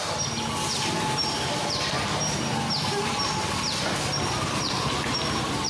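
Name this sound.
ambience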